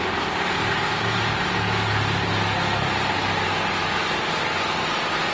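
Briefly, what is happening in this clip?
A small engine running steadily, an even mechanical noise with faint steady hum tones that does not change in level.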